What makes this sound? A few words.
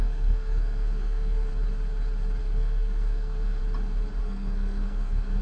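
truck engine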